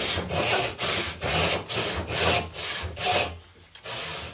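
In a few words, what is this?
handsaw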